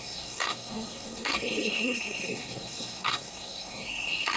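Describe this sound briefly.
Forest ambience: a steady high insect drone.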